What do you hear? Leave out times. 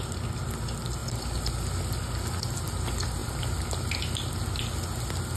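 Sambusa frying in a shallow pan of hot oil: steady sizzling with scattered small pops and crackles.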